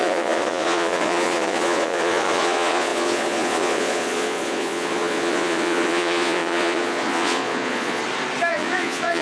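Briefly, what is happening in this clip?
A pack of IMCA Northern SportMod dirt-track race cars running together at speed, their V8 engines loud and continuous, pitch rising and falling as they rev on and off the throttle.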